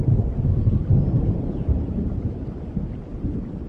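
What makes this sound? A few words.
thunderstorm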